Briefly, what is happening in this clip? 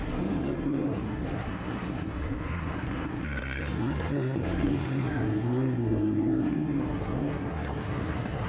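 Enduro racing motorcycle engine running hard, heard from a camera mounted on the bike.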